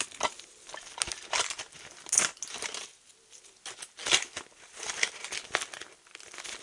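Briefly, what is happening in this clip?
A clear plastic pouch crinkling and crackling as gloved hands turn it over, with frequent sharp clicks from the small items packed inside, picked up close to the microphone.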